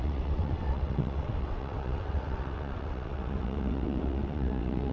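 Jet airliner engines making a steady, deep rumble with a hiss spread across the higher sounds.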